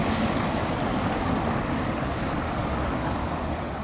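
Road traffic on a city street: cars driving past with steady engine and tyre noise.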